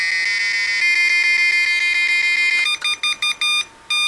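Growler SWR bridge's square-wave tone, a buzzy growl whose pitch follows the measured SWR, steps to a higher pitch about a second in. Near the end it switches to keyed Morse-code beeps sounding out the SWR reading of 4.9: four short beeps and a long one for '4', then long beeps of the '9'.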